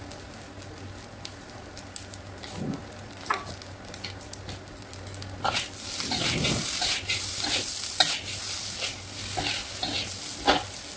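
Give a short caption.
Fried rice sizzling quietly in a wok, with a low steady hum and a few small clicks.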